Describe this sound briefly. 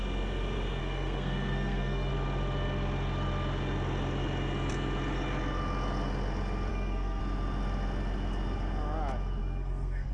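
Diesel engine of a Kenworth semi tractor idling steadily up close, its PTO just switched off.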